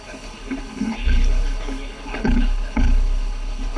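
A low rumble starts about a second in, then come two sharp knocks about half a second apart, each fading out slowly. Faint voices can be heard underneath.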